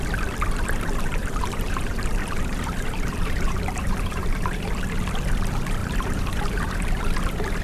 Keifer Creek, Ballwin, Missouri, USA - Keifer Creek
Environmental recording at this bend in Keifer Creek. Creek named for the Keefer family. Recording includes distant construction equipment sounds from Kiefer Creek Road.